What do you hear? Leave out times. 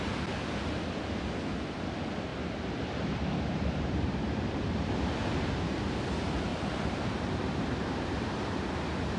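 Ocean surf: a steady rushing of waves breaking and washing in.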